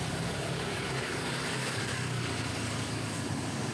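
Steady low mechanical hum of a running motor, even in level throughout.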